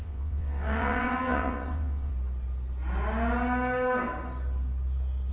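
A Holstein dairy cow mooing twice, two long calls about two seconds apart, over a steady low hum.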